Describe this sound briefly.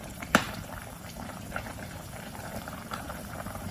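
Pot of chicken soup boiling hard, a steady bubbling hiss.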